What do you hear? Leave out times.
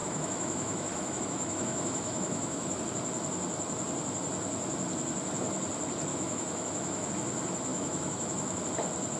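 A thick pea-and-potato curry (ghugni) simmering and bubbling in a nonstick pan on the stove, an even steady hiss with a thin high-pitched whine throughout.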